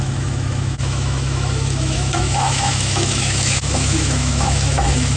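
Diced onion, carrot, mushroom and ham sizzling in a stone-coated wok as they are stirred with a wooden spatula, with a few light scrapes and knocks of the spatula on the pan. A steady low hum runs underneath.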